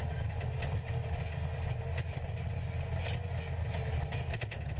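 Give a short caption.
Bobcat skid steer's diesel engine running hard, heard from inside its open cage cab while it pushes snow. Its low note shifts up and down a few times as the load changes, with scattered clicks and rattles over it.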